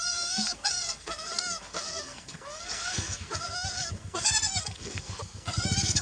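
Baby macaque crying in a string of short, high, wavering calls, about two a second, while a larger young monkey sits on it. A low engine drone comes in partway through and grows louder near the end.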